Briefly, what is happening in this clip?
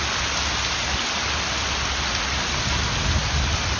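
Heavy rain pouring down, a steady even hiss, with an uneven low rumble underneath.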